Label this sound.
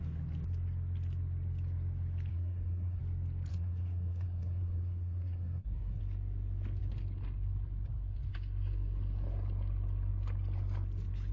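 boat engine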